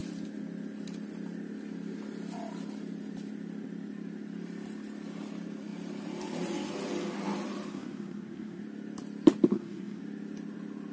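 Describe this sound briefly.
A steady machine hum with a low drone.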